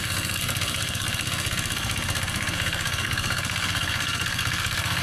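Quick G3000 two-wheel hand tractor's single-cylinder diesel engine running steadily under load with a fast, even chug as the tractor pulls through the soil.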